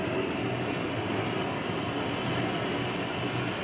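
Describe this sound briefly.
Steady roar of a glassblower's handheld gas torch playing its flame on a large blown-glass vase held on the blowpipe, over the steady rush of the hot shop's furnace burners.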